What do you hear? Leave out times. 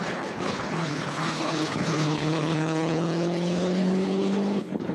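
Lancia Delta HF Integrale Group A rally cars' turbocharged four-cylinder engines driven hard through several passes, the pitch climbing under throttle and dropping at each gearshift or lift.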